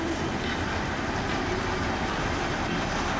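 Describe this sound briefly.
Andrew Barclay 0-4-0 diesel shunter propelling two goods wagons toward the listener: a steady engine note growing louder, with a few clicks from the wheels over the rail joints.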